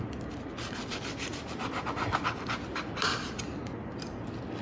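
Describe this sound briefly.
Kitchen knife sawing back and forth through toasted sandwich bread, a crunchy rasping of the crisp crust.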